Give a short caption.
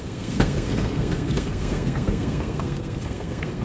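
Heavy storm surf breaking and churning over a rocky shore.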